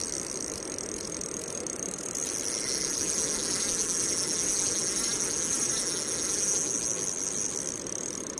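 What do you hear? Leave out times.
A spinning reel is ratcheting steadily while a strong hooked fish, which the angler takes for a pike, pulls against the line.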